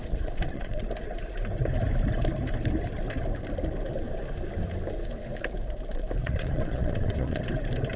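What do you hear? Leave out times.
Scuba diver breathing through a regulator, heard underwater.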